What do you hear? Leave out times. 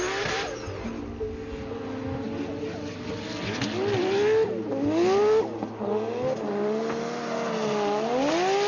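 Drift car's turbocharged 3.2-litre stroked RB30DET straight-six in a Nissan S14 Silvia, revving up and down again and again while the rear tyres squeal and skid through smoky slides.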